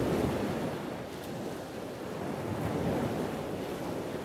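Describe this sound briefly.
Ocean surf breaking on a beach.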